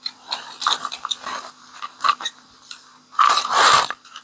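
Small plastic clicks and scrapes as the plastic housing of an automatic transfer switch is pried at. About three and a half seconds in comes a louder crunching rattle as the locked control module comes free of the case.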